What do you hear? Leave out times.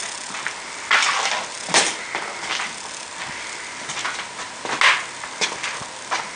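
A handful of irregular sharp knocks and clatters over a faint steady hum.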